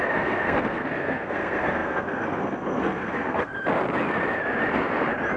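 Rushing airflow of paragliding flight buffeting an action camera's microphone, with a steady, slightly wavering high tone over it. Everything drops out for a moment about three and a half seconds in.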